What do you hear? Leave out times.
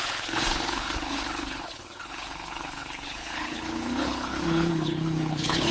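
Aveta Ranger off-road motorcycle engine running under way.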